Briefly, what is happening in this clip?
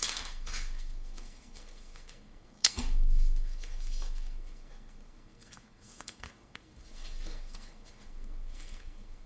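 Packaging of a Panini Prizm football card hobby box being handled and torn open: crinkling, rustling and tearing, with scattered clicks.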